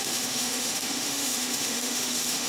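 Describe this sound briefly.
Stick-welding arc crackling as a 3/32-inch nickel 55 rod is run at 60 amps on cast iron.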